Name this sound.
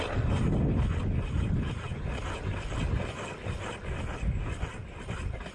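footsteps in snow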